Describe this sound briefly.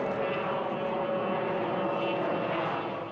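Sukhoi Superjet 100's twin SaM146 turbofan engines at high power as the airliner climbs steeply overhead: a loud, steady jet rush with a whine of several held tones.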